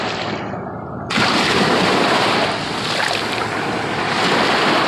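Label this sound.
surf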